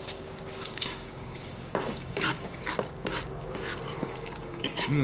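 Close-up eating sounds: chewing and mouth noises with scattered sharp clicks of metal forks against a wooden board, and a short hummed 'mm' near the end.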